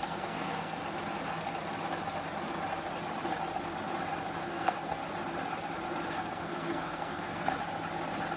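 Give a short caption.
Automatic welded roll-mesh wire welding machine running: a steady mechanical hum with a constant low drone underneath.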